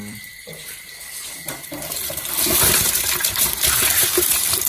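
Live giant freshwater prawns clattering and splashing in water in a basin, a dense rattle of hard shells that starts about two and a half seconds in.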